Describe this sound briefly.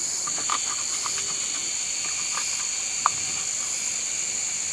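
A steady, high-pitched insect chorus over trickling stream water.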